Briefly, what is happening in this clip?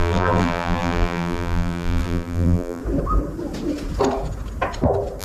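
Irregular metal clanks and knocks as steel locking pins are fitted back into a Goldhofer low-bed trailer's extension while it is reset to normal vehicle width.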